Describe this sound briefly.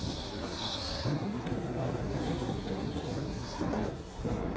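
Go-kart running at racing speed, engine noise and wind rushing over the kart-mounted camera's microphone throughout, with short high-pitched squeals several times as the tyres slide through the corners on the concrete track.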